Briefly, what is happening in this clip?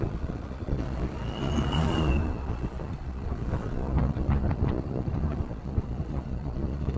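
Vehicle travelling on a road: steady engine and road rumble.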